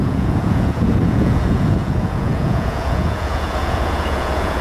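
DB class 363 diesel shunting locomotive running as it moves along the track hauling an electric locomotive: a steady low engine rumble that eases slightly about halfway through.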